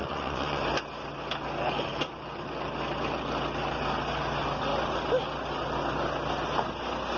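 Heavy truck's diesel engine idling steadily, with a few light knocks.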